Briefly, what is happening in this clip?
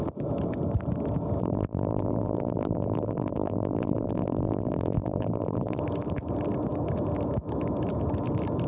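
Sur-Ron X electric dirt bike under way on wet pavement: a steady whine from the electric motor and drive over a constant hiss of tyres on the wet surface and wind, with frequent sharp ticks.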